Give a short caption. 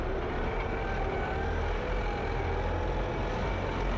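Heavy road-paving machinery running steadily.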